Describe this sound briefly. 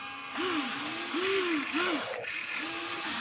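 Electric motors of a Huina RC excavator whining as it works its boom, arm and swing.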